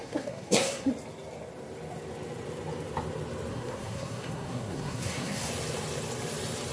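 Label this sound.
pot lid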